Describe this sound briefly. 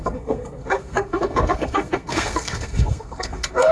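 Chickens in a pen of Yamato gunkei.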